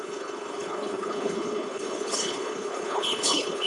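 Single-cylinder KTM motorcycle engine running steadily at low road speed, heard from the rider's seat over wind and road noise.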